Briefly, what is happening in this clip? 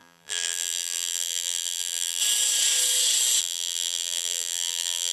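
Abrasive cut-off disc on a power tool cutting through a metal threaded rod.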